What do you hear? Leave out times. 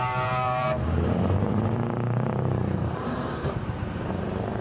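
Show trucks driving past with loud open exhaust pipes, their engines rumbling steadily among passing car traffic.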